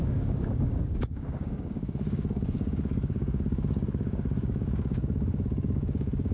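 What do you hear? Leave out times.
Off-road dirt bike engines running at close range, the revs rising and falling as the bikes pick their way over rough trail.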